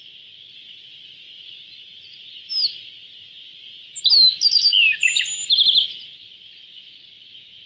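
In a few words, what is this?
bunting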